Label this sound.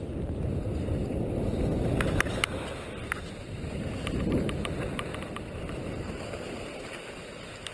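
wind and skis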